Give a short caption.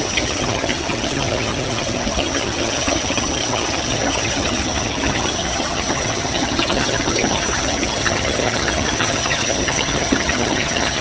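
Garden pond fountain: a thin stream of water from a spouting statue splashing and trickling steadily into the pond. A steady high-pitched tone sits above it.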